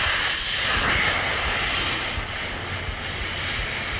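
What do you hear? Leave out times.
Iwata airbrush hissing as it sprays white paint in passes across a metal flame shield.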